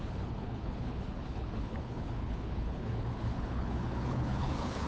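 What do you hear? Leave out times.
City street traffic noise.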